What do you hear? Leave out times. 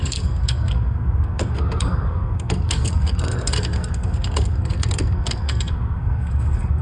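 Scattered small clicks and light rattles of hands working wires and hardware inside an electrical breaker panel, over a steady low hum.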